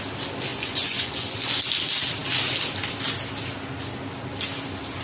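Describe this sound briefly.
Kitchen knife peeling and cutting a red onion in the hand.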